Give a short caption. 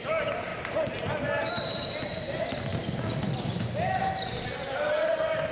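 Basketball game in a large gym, echoing: the ball bounces on the hardwood floor, short high squeaks come and go, and voices of players and spectators call out throughout.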